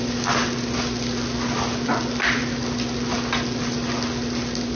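Butter and food sizzling steadily in hot frying pans on the stove, over a steady low hum. A few short crinkles and clicks come through as a plastic tortilla bag is handled and a tortilla is laid in the pan, the sharpest about halfway through.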